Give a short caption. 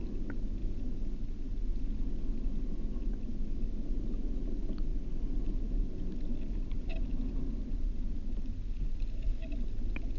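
Steady, muffled low rumble of water movement, heard through a GoPro's microphone inside its waterproof housing on the sea floor in shallow water.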